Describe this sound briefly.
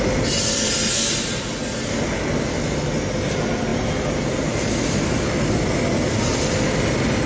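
Steel tube mill line running: motor-driven forming rolls turning steadily, a continuous mechanical rumble with a faint steady hum.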